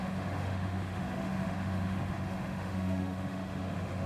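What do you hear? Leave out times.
Rice combine harvester engine running steadily with a constant low hum.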